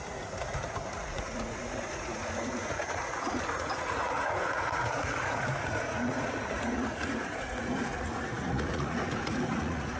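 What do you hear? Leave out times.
Model diesel locomotive in Pennsylvania livery running around a model railway track: a low motor hum with the wheels rattling and clicking along the rails.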